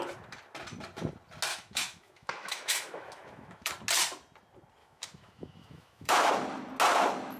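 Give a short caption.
Gunshots from a Swiss Arms PE 90, the semi-automatic SIG 550 rifle in 5.56x45 mm NATO, each with a sharp crack and a ringing tail.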